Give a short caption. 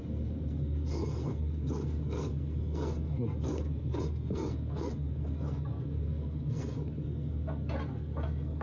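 A person slurping kishimen (flat wheat noodles) and broth from a bowl in rapid, repeated slurps, over a steady low hum.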